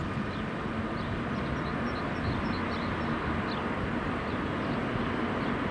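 DB Class 182 Siemens Taurus electric locomotive hauling double-deck regional coaches slowly toward the platform: a steady low rumble with a faint, even hum over it.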